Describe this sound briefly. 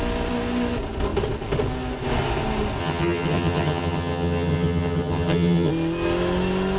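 Caterham Seven's Caterham-tuned Ford Duratec 2.0-litre four-cylinder engine at race pace, heard onboard over wind rush.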